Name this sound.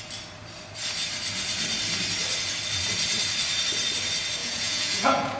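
sword blades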